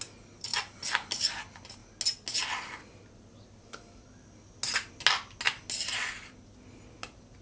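A spoon scraping and clinking against a stone mortar and a ceramic bowl as thick chili paste is scooped out. The sound comes in two spells of quick scraping strokes and clinks, the first about half a second in and the second around the middle.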